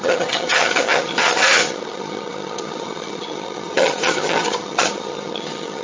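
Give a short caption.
Hard knocks and clacks of batteries and parts being handled and set down during battery pack work.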